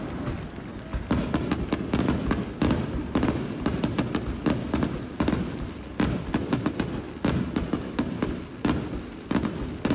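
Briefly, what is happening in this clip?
Aerial firework shells bursting one after another: a dense barrage of sharp bangs in quick succession.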